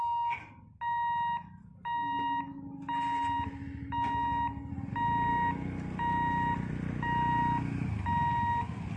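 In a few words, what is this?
level crossing buzzer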